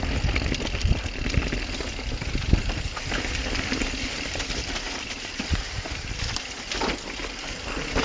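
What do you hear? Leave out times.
Mountain bike riding down a dirt trail.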